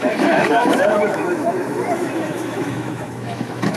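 Indistinct chatter of a group of people talking among themselves, loudest in the first second or so.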